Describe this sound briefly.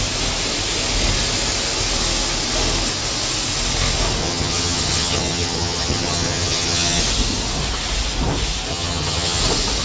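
Steam tank locomotive starting away, heard from the cab: a steady hiss of steam from the open cylinder drain cocks.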